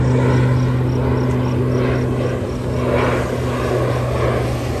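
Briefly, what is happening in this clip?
Low-flying single-engine crop-spraying plane flying over.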